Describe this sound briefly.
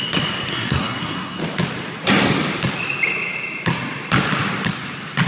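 A basketball dribbled on a hardwood gym floor.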